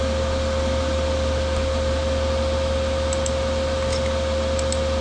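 Low, steady electrical hum with one constant tone held through it, the background noise of the recording setup. A few faint computer mouse clicks come in the second half.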